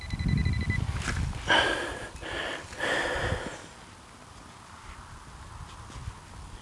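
A steady high metal-detector tone sounds for about a second and a half at the start as the target in the hole is located. Then come crunching and rustling of soil and straw stubble handled close to the microphone as gloved hands break up and sift a clump of earth to find the object.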